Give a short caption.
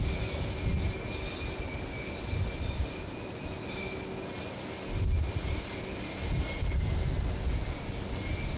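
Ventilation fans of a Cimbria grain dryer running with a steady high-pitched whine.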